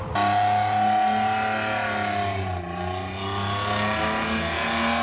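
Car engine revved high and held there, its pitch wavering slightly, starting suddenly and cutting off about five seconds later.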